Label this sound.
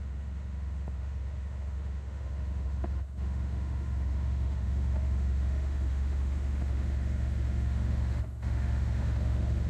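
motorcycle engine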